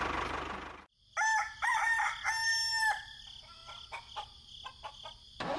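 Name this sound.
tractor engine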